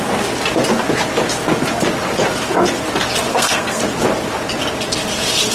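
Irregular light clicks and knocks as a retractable tape measure is pulled out and stretched across the room.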